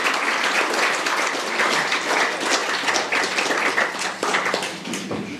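Audience applauding, many hands clapping at once, thinning out and dying away near the end.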